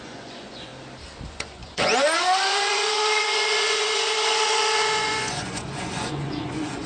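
Electric wood router switched on about one and a half seconds in, its motor whining up to speed and holding a steady high pitch. A few seconds later the whine gives way to a lower, rougher sound as the edge-forming bit cuts along the board's edge to take off the corner.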